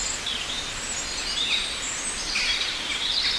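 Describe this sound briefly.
Many small birds chirping and twittering faintly, a continuous overlapping chorus of short high calls over a light background hiss.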